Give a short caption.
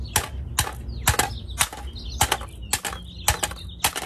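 A claw hammer repeatedly striking the plastic housing of an X10 wireless camera kit's receiver on concrete.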